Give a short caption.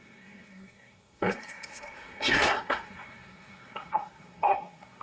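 Domestic cat making short sounds.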